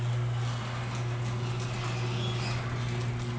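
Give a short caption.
Electric garage door opener running as a sectional garage door rises: a steady, loud motor hum that starts abruptly, over the rattle of the door moving in its tracks.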